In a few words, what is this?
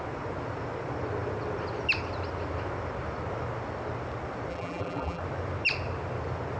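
marmot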